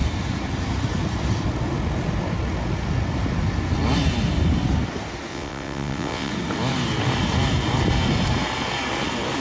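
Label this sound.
chainsaw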